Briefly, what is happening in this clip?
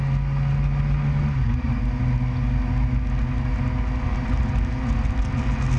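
Suzuki GSX-R 600 inline-four engine running at steady riding revs, with wind and road noise.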